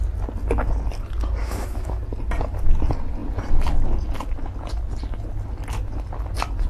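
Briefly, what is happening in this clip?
Eating sounds from a person slurping and chewing spicy black bean noodles and crunching raw green chillies, a dense run of small wet clicks and crunches.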